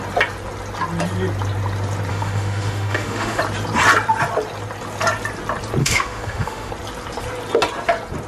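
Chunks of boiled beef dropped by hand into a wok of simmering broth, making repeated wet splashes and plops over a steady low hum.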